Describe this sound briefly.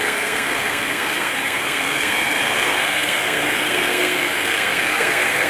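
HO scale model train running on track.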